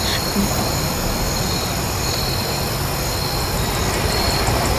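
Evening crickets trilling steadily, with a faint regular ticking chirp high up in the second half. Under them is the low rumble of a distant approaching train, growing slowly louder.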